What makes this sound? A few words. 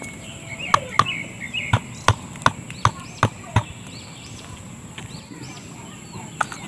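wooden knock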